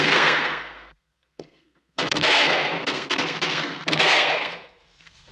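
Firework signal rockets launching one after another: four loud rushing whooshes, each lasting a second or two.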